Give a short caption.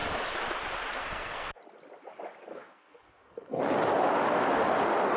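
Wind buffeting the microphone.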